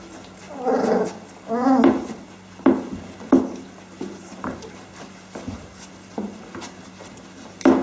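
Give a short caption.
Australian Kelpie puppies about three weeks old play-fighting: small growling sounds.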